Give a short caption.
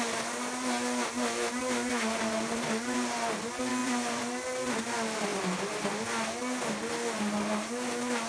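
Electric string trimmer running with a steady motor whine, its pitch dipping and recovering as the spinning line cuts through grass and weeds.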